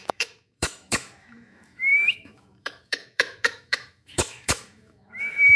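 Indian ringneck parakeet in a wire cage giving two short, slightly rising whistles, about one and a half seconds in and near the end, the second louder. Scattered sharp clicks and taps come between them.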